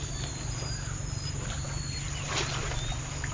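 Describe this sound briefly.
Outdoor ambience among mangroves: a steady high-pitched drone throughout.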